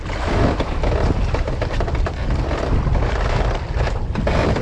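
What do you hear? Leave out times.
Wind buffeting the microphone on an open boat deck: a steady, rough, gusting rumble.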